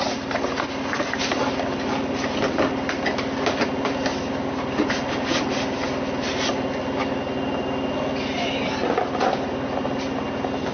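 Cardboard boxes being handled and opened on a workbench: repeated rubbing, scraping and light knocks of cardboard, over a steady low hum.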